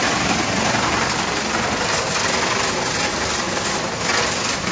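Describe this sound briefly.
Pressure washer jet hissing steadily as it sprays onto a mini bike and the concrete floor, with the washer's pump motor running underneath.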